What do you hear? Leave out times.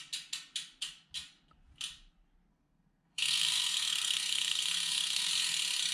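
Six-pawl freewheel hub of a Superteam 50 mm carbon rear wheel ratcheting as the wheel coasts, a fast, even clicking buzz.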